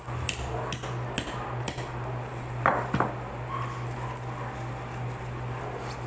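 Tableware and crab shell clicking and knocking on the table as crabs are picked apart by gloved hands, with two louder knocks a little past halfway. A steady low hum runs underneath.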